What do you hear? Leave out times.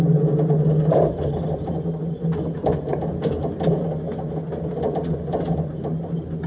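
Electric tram running along narrow-gauge track: a steady hum from its traction motors and running gear, with sharp clicks and knocks of the wheels over rail joints at irregular intervals.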